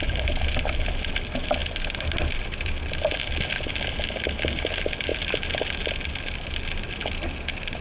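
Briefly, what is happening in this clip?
Underwater sound picked up by a submerged camera.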